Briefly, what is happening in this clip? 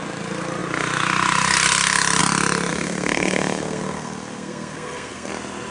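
Airbus A320 jet airliner passing low overhead on approach to land.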